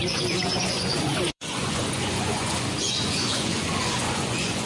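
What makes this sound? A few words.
fish splashing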